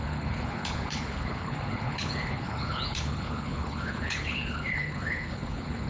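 Oriental magpie-robin giving a few short chirps, mostly in the second half, with five sharp clicks scattered through the first half over a steady low background rumble.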